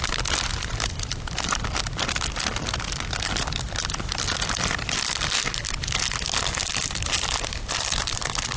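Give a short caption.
Plastic packaging being handled and crumpled, crinkling irregularly.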